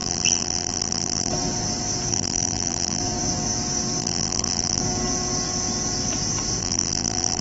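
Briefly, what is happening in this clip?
A steady, high-pitched chorus of crickets trilling without a break, with faint short chirps scattered through it and a faint steady hum underneath.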